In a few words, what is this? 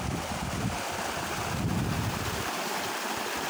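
wind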